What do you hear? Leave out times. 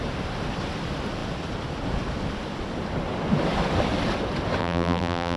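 Sea surf washing in, with wind buffeting the microphone.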